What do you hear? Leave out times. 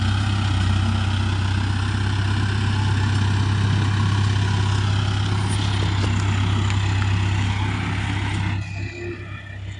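Backhoe loader's diesel engine running with a steady low drone.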